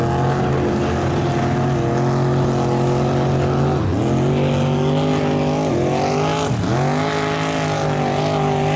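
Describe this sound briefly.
Lifted Dodge Ram mega truck's engine running hard at high revs as it drives through a mud pond, the pitch holding steady.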